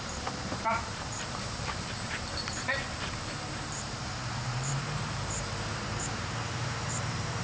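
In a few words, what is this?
dog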